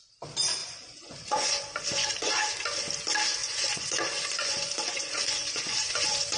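Shahi jeera, bay leaves, whole spices and green chillies sizzling in hot ghee in a nonstick pot, stirred with a wooden spatula that scrapes and knocks against the pot again and again. The sizzling starts about half a second in.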